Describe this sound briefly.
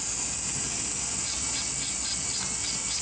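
Slow-speed dental contra-angle handpiece spinning up and running with a steady high whine, driving a Sof-Lex finishing disc.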